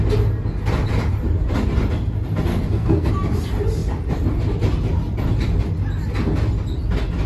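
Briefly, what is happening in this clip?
Passenger train's coaches rolling past with a steady heavy rumble, the wheels clattering repeatedly over the rail joints.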